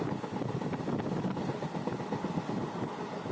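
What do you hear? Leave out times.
Passenger train running along the line, heard from on board: a steady rumble with wheels clattering over the rails.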